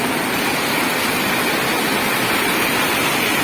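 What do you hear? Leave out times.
Heavy rain pouring steadily onto pavement and standing water: an even, unbroken hiss.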